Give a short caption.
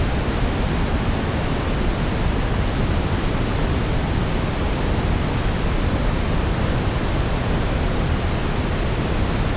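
Steady, even hiss like static, with no other sound: the recording's background noise while the narrator is silent.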